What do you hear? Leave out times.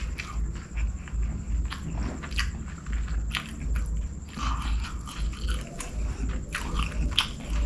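Close-miked chewing of a mouthful of chicken basmati rice eaten by hand, with irregular clicks, smacks and occasional crunches from the mouth.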